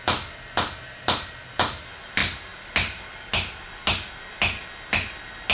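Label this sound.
hammer and chisel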